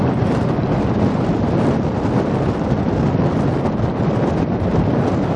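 Wind buffeting the microphone: a steady, rushing rumble with no distinct machine or voice standing out.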